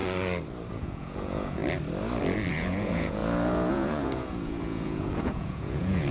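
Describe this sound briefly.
Motocross bike engine heard from the rider's onboard camera, revving up and dropping back again and again as it is ridden hard around a dirt track.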